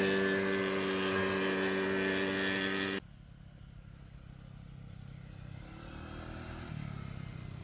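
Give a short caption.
Motorcycle engines heard from the roadside as bikes ride through a hairpin bend, in several cut clips. The first is loud.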